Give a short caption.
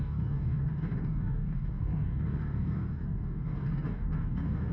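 Dirt-track race car's engine, heard from inside the cockpit, running loud and steady.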